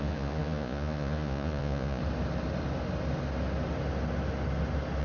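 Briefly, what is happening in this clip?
Komatsu PC110 crawler excavator's diesel engine running steadily while its hydraulics swing the upper structure and move the boom.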